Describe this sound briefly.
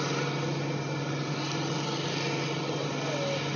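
Wheel loader diesel engines running steadily.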